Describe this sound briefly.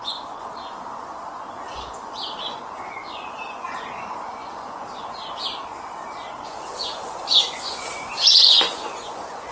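Garden birds chirping and calling in short repeated notes over a steady background hum.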